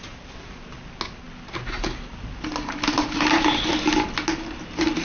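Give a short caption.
A hand rummaging in a clear plastic jar of doll clothes: soft crinkling, with light plastic clicks and knocks.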